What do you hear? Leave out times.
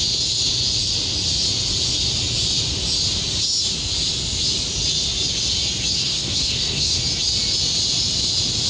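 Cicada calling.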